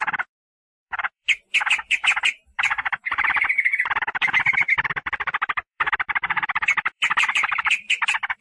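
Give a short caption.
Yellow-vented bulbul (trucukan) lure calls: bursts of fast, chattering notes separated by short pauses.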